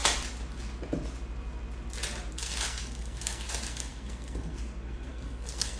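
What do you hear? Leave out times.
Foil 2021-22 Panini Elite Basketball pack wrappers being torn open and crinkled by hand, in short irregular bursts, with cards handled in between. Under it runs a steady low hum.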